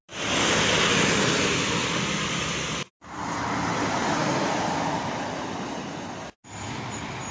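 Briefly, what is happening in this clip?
Road traffic passing on a busy street, with a Manchester Metrolink tram running by.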